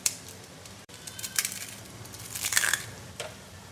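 A crisp, freshly fried rice-flour chakli being broken and crushed between the fingers: a run of dry crackling crunches, loudest near three seconds in. The crunch shows how crisp it has fried.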